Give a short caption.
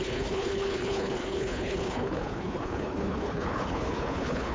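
Heavy military amphibious bridging vehicle's engine running under load, with a steady whine from the drivetrain. The sound changes abruptly several times.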